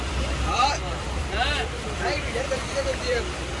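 Men's voices calling out over the steady low drone of a fishing boat's engine.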